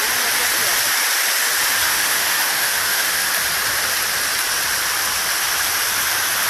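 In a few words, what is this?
flowing water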